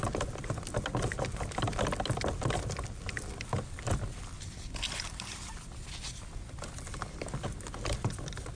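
Scattered, irregular clicks and knocks of fishing rods and reels being handled and reeled in aboard a kayak, over a steady low rumble.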